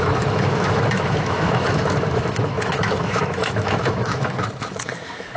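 36-volt electric golf cart driving, its motor giving a steady hum with scattered rattles and clicks; the sound dies down near the end as the cart comes to a stop.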